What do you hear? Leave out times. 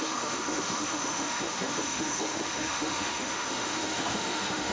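Steam locomotive 35018 'British India Line', a three-cylinder Merchant Navy class Pacific, moving slowly with its train: a steady hiss of steam over the rumble and clatter of wheels on rails, with a few thin steady squeal-like tones.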